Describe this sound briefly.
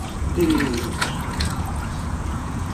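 Pool water lapping and trickling lightly as a dog dips its muzzle at the surface.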